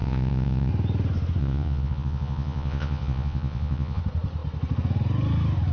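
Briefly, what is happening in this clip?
Motorcycle engine of a sidecar tricycle running under way as it is ridden.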